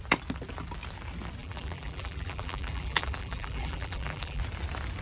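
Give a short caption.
Firewood being split by batoning.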